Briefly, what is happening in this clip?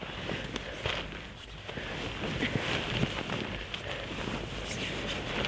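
Close, irregular rustling of nylon sleeping-bag and hammock fabric, with zipping, as a person shifts about and settles into a sleeping bag.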